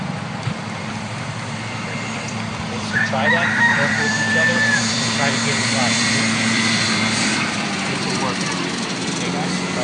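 A rooster crows once, starting about three seconds in and ending in a long held note, over a steady low hum.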